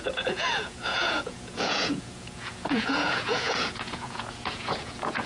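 A woman sobbing: short, catching breaths and broken cries that come in bursts separated by brief pauses.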